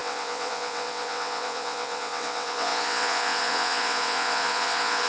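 KitchenAid stand mixer's motor running with an empty bowl and wire whip, on 120 V from a 240-to-120 V step-down transformer; it steps up in speed and gets louder about three seconds in.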